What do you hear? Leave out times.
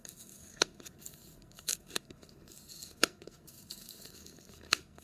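A thumbnail picking at and tearing the paper seal sticker on a cardboard retail box: soft scratching and tearing, broken by about six sharp clicks.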